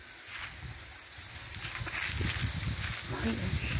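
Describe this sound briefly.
A rooster crows faintly a couple of times over quiet countryside, with a few sharp snaps.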